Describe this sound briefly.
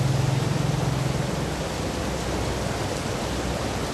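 Heavy rain pouring down on a wet street, a steady even hiss.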